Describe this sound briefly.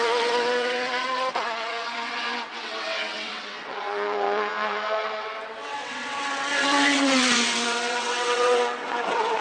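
Hillclimb sports prototype race car engine revving hard and climbing in pitch, dropping sharply at each upshift.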